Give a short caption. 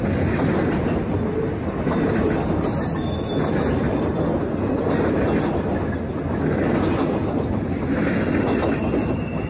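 Freight train cars rolling past: a steady rumble of steel wheels on rail with faint clicks over the rail joints.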